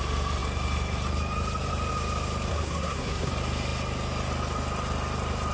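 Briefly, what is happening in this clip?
Kohler CH730 25 hp V-twin engine of an Allis-Chalmers garden tractor running steadily under load while it powers a front-mounted Simplicity snowblower through deep snow. A steady high whine that wavers slightly in pitch sits over the engine's low rumble.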